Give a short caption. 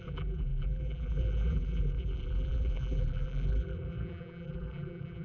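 Trailmaster 150 go-kart's 150cc four-stroke engine running and revving up and down with the throttle as the kart drives over rough dirt.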